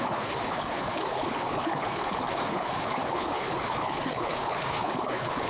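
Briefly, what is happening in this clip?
A stream running steadily: an even wash of flowing water.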